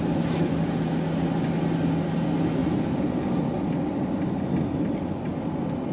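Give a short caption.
Engine and road noise heard from inside a moving vehicle.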